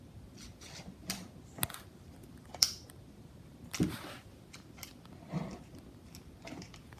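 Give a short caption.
Kittens scuffling around a cardboard shoebox: scattered light knocks, scratches and rustles of paws and claws on the cardboard and floor.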